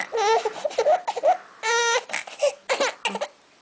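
Baby crying angrily at having her bottle taken away: a series of short cries, with one long steady wail about one and a half seconds in and a wavering wail near the end.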